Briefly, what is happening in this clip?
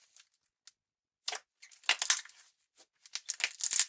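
Slime Japan's Starry Night, a glossy blue glitter slime, being stretched, pressed and folded by hand: irregular wet crackles and pops as it pulls and traps air. There are bursts in clusters.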